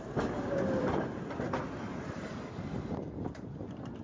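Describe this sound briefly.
Tatra T3 tram passing on the street tracks.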